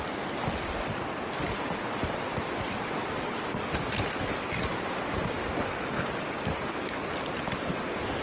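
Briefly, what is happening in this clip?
Steady rush of a creek flowing over a rocky streambed.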